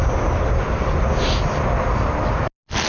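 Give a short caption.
Wind buffeting the microphone of a body-worn action camera.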